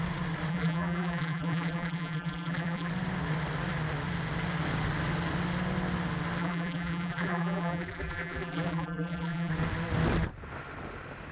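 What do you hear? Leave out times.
Walkera QR X350 quadcopter's brushless motors and propellers buzzing close to its own camera in a low hover, the pitch wavering as it holds position.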